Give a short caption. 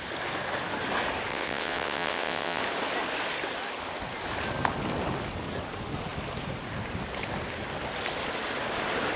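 Sea surf washing and breaking against the rocks of a breakwater, with wind buffeting the microphone.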